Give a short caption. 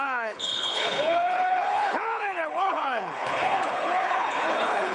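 A basketball dribbling on a hardwood gym floor amid players' and spectators' voices echoing in the hall, with sharp squeaks from sneakers on the court.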